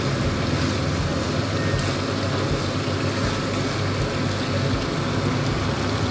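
Chicken bhuna sizzling in a frying pan as it is stirred, a steady even frying hiss over a low steady hum.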